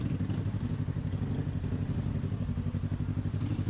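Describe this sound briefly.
Yamaha motorcycle engine running under the rider, heard from a helmet camera.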